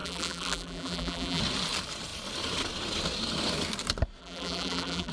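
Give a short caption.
HO-scale slot cars running on a plastic track: the small electric motors buzz and whir, and the cars rattle over the track.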